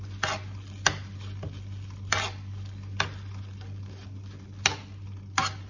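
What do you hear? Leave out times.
Kitchen knife chopping fresh leafy herbs on a wooden cutting board.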